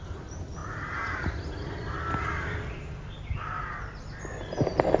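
Three harsh, hoarse bird calls about a second apart, each lasting about half a second. Near the end a quick run of light knocks starts.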